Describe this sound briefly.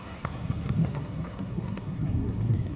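Steady hiss of water, heavy as rain, with a low rumble underneath.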